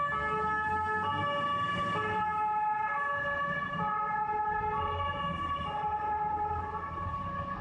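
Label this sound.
siren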